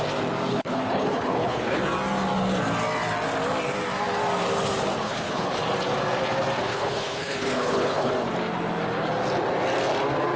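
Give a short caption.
A pack of super late model stock cars racing, several V8 engines overlapping and rising and falling in pitch.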